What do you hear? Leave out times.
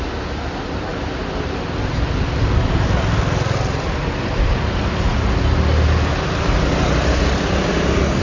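Steady road traffic noise, cars going past on the road.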